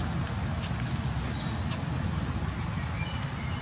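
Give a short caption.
Insects droning with one steady high-pitched note, over a low steady rumble, with a few short faint chirps.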